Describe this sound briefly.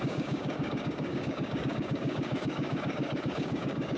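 Small motor-driven outrigger boat's engine running steadily at a constant speed, with a rapid, even beat.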